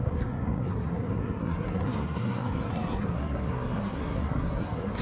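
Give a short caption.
A steady engine drone with a few scattered sharp clicks.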